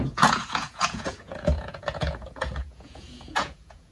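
A plastic lid and takeout soup container being handled: a run of irregular clicks and taps, with a louder knock at the end.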